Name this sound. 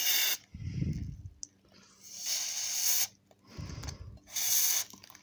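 spray can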